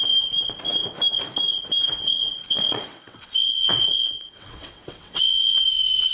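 A whistle blown on one steady high pitch: a long blast that stops just after the start, a quick run of short toots over the next few seconds, then a short blast about three and a half seconds in and a longer one of over a second near the end.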